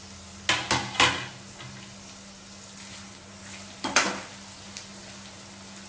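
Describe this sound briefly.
Chopped onions frying in hot oil in a nonstick kadai, a steady sizzle, with a spatula knocking and scraping against the pan.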